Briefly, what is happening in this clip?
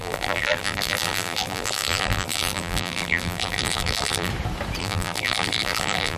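Hand work on metal truck hardware.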